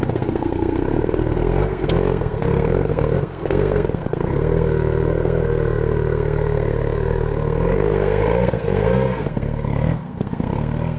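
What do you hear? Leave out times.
Trials sidecar outfit's engine revving hard under load up a steep, muddy climb.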